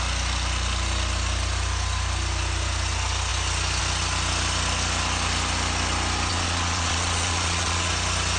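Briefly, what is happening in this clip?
Petrol engine of a van-mounted pressure jetting unit running steadily, a constant low drone.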